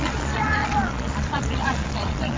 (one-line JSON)
{"title": "Tempelhofer Feld, Berlin - urban gardening project", "date": "2012-07-08 20:25:00", "description": "walk through the self organized urban gardening project at former Tempelhof airport, on a beautiful summer sunday evening.\n(SD702, DPA4060)", "latitude": "52.47", "longitude": "13.42", "altitude": "48", "timezone": "Europe/Berlin"}